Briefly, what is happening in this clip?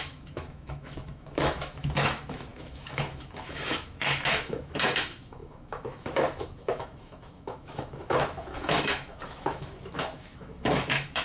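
Hands unpacking a hockey card box: irregular rustles, scrapes and light knocks of cardboard and plastic packaging as the box and its inner black tray are opened and handled.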